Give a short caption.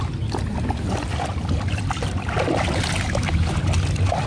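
Rottweiler puppies wading in shallow lake water and lapping at it, with small splashes and water sloshing and trickling around them, over a steady low rumble.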